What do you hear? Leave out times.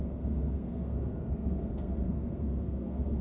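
Steady low rumble inside an Airbus A380-800's cabin, with a few faint ticks.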